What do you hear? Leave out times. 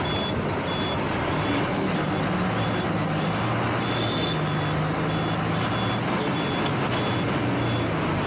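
Ashok Leyland tanker lorry's diesel engine running and road and wind noise at highway speed, heard from outside the cab.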